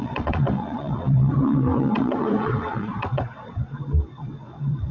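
Sharp clicks from operating a computer, in three quick pairs, as a presentation is switched into slideshow view. A faint steady high whine runs underneath.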